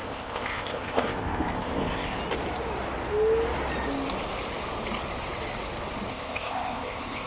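Steady harbour-side ambience: a noisy wash of water and wind with a low rumble underneath, a single click about a second in, a short squeak a little before halfway, and a thin steady high tone from about halfway on.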